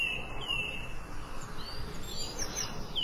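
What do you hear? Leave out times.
Several songbirds singing and chirping in overlapping phrases of high, quickly repeated notes and short trills, over a faint steady background hiss.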